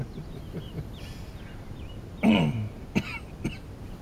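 A person coughs once, loudly, about halfway through, followed by two short sharp sounds. Faint bird chirps sound in the background.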